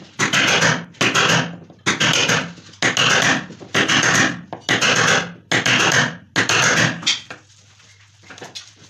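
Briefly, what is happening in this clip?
A hammer striking a wood chisel as it is driven into a board, cutting out a recess.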